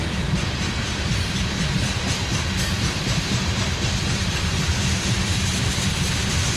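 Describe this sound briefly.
Loaded coal gondola cars of a freight train rolling past: a steady, loud rumble of wheels on rail with a fine, regular clicking of wheels over the rail joints.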